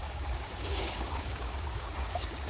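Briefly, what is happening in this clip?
Many fish splashing and churning at the water's surface as they feed.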